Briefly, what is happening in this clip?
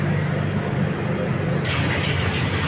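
Steady low mechanical hum of kitchen machinery.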